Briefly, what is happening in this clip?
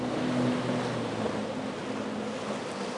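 Waves and surf washing, with wind buffeting the microphone.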